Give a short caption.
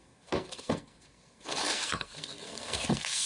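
Plastic bubble-wrap packaging and paper packets being handled: crinkling and rustling.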